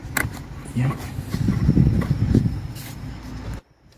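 Handling noise from hands working the ribbed rubber air intake hose off its clamp: rumbling and knocking with a few sharp clicks, cutting off suddenly near the end.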